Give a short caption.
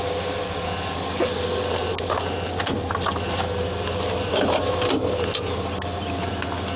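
The car's 360 V8 idling steadily, with scattered clicks and knocks from handling inside the cabin.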